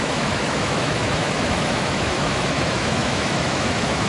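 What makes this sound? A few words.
river weir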